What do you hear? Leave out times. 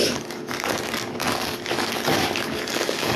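Plastic courier bag and a garment's clear plastic packet crinkling and rustling as they are handled and opened, with several louder sharp crackles among the rustling.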